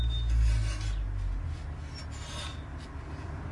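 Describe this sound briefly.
Strip of paper being sliced between the reel blades and bedknife of a Swardman Edwin 2.0 reel mower as the reel is turned by hand: a series of short, irregular rasping snips. This is a paper test of the reel-to-bedknife adjustment.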